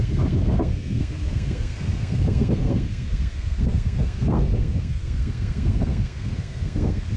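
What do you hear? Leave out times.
Wind buffeting the microphone: a loud, steady low rumble with irregular gusts.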